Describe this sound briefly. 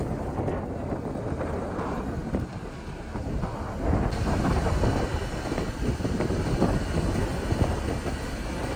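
Wind buffeting the microphone over the rumble of a moving vehicle on the road, rising and falling in level.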